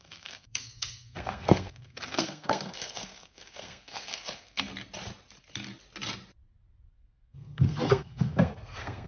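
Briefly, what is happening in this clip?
Unboxing sounds: cardboard shipping boxes being opened and handled, with packaging rustling and crinkling and irregular knocks and clatters of hard plastic items.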